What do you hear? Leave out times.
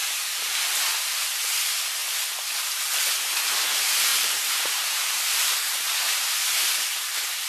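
Tsunami surge water and surf rushing over the beach: a steady, even hiss with no low rumble.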